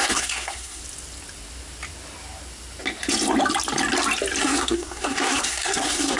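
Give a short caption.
Rubber plunger pumping in a clogged toilet bowl.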